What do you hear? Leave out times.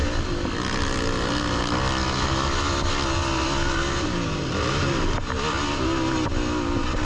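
Motocross dirt bike engines racing, revving up and dropping off again and again without a break.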